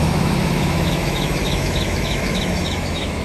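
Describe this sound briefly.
Heavy diesel engine running at a steady low hum.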